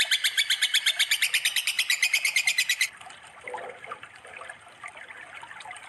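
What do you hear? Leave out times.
Cage bird chattering in a fast, unbroken trill of rapidly repeated high notes.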